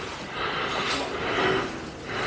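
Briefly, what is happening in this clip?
A person breathing close to the microphone.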